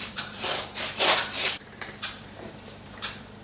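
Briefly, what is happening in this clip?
A few quick rasping, rubbing strokes.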